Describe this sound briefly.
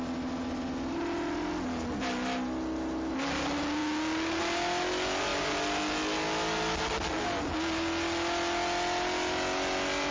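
Spec Corvette's V8 racing engine, heard from inside the car at full race pace. It revs up through the gears, its pitch climbing in long sweeps and dropping at each shift.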